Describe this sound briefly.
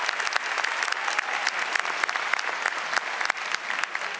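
Audience applauding steadily, with a few scattered cheers.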